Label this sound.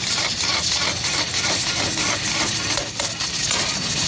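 wok stirring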